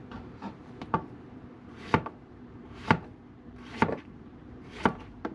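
Kitchen knife cutting a yellow summer squash into quarters on a plastic cutting board. Each stroke ends in a sharp knock of the blade on the board, the strongest about once a second, with a few lighter taps between.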